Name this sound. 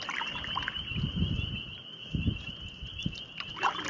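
canoe paddle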